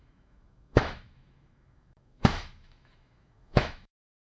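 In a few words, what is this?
blows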